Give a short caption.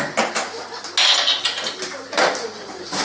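Glass bottles clinking and knocking on a table.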